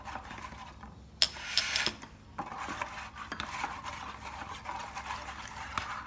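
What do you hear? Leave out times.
Wire balloon whisk stirring a liquid marinade in a plastic tray: a steady swishing with the metal wires ticking against the tray.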